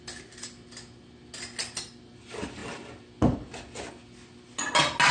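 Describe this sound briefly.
Kitchen utensils and containers clinking and knocking on a countertop while sauce ingredients are measured and handled.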